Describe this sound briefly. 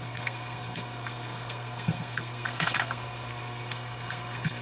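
Scattered small metal clicks and taps as a brass plug with its gasket is fitted into a Holley 4000 carburetor's float bowl and turned with a screwdriver.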